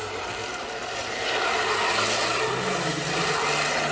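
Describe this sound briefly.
Classic Mini's A-series engine revved hard as the car is driven around in a display on wet tarmac. There are two long loud bursts with the revs rising and falling, and a short lull between them.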